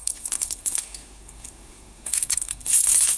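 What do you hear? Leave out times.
Clear plastic lollipop wrappers crinkling and tearing as fingers unwrap them, in three louder spells of crisp rustling with quieter stretches of scattered clicks and taps in between.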